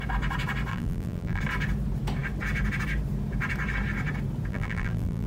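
Cotton swab rubbed in short strokes over the painted surface of a plastic scale model, wiping off oil wash: about five faint scratchy strokes, roughly one a second.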